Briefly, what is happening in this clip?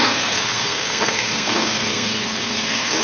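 Onions and sauce sizzling in hot oil in a kadai, a steady hiss, with four short strokes of a steel spatula against the pan as it is stirred.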